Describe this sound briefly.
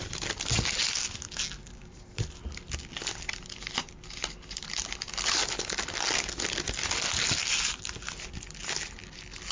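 Foil wrappers of Donruss basketball card packs crinkling and tearing as the packs are ripped open one after another, with the cards flicked through by hand.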